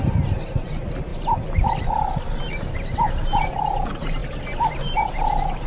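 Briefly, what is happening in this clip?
Birds calling.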